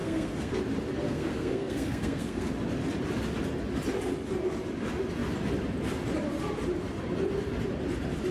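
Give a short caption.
Freight cars of a passing train rolling by at close range: a steady rumble of steel wheels on rail, with clickety-clack over the rail joints.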